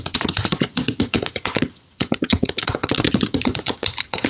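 Typing on a computer keyboard: quick runs of key clicks, with a brief pause about two seconds in.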